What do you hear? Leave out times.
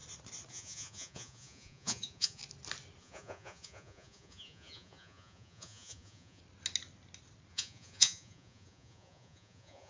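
Pencil scratching on paper while shading a drawing: a long scratchy stretch.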